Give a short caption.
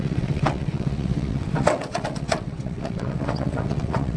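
An engine running steadily at idle with a fast, even beat, and sharp metallic clicks and clanks now and then over it.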